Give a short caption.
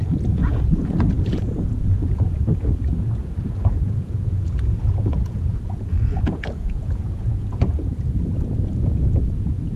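Wind buffeting the microphone over choppy open sea: a heavy, steady low rumble.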